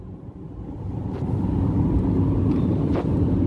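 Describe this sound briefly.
Steady road and engine noise of a car driving at highway speed, heard from inside the cabin, a low rumble of tyres and wind.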